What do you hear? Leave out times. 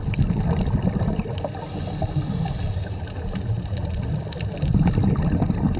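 Scuba diver's regulator breathing and exhaled bubbles heard underwater: a continuous low gurgling and rushing of bubbles.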